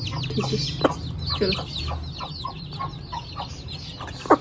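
Desi chicken chicks peeping continuously in high, short, falling notes while the mother hen clucks as they peck at scattered grain. One loud, short, sharp sound comes about four and a half seconds in.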